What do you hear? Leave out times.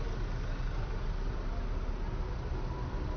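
Street traffic: a queue of cars and vans idling and creeping along a narrow street, making a steady, low engine rumble.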